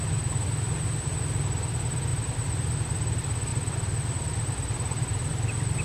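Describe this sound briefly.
Steady outdoor ambience: a low, even rumble with a thin, steady high-pitched tone above it, and no distinct events.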